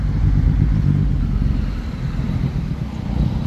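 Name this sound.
vehicle engine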